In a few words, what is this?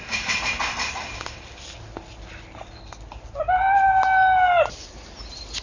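animal call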